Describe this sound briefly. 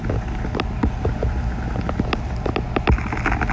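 A few short, sharp clicks over a steady low hum.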